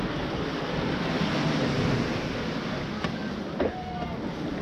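Small surf breaking and washing up a sand beach, a steady rushing hiss, with two sharp knocks about half a second apart a little past halfway through.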